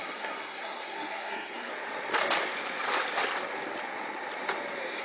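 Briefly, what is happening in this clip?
Long-reach hydraulic excavator running steadily as it dumps a bucket of wet dredged mud into a steel hopper barge.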